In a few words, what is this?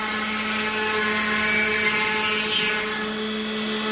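CNC router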